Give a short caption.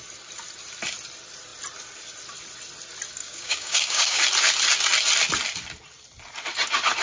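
Tiger nuts being shaken and swished in a plastic colander half-submerged in sink water: splashing and sloshing with many small clicks.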